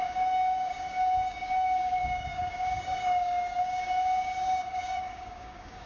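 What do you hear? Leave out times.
Train whistle sounding in long steady blasts.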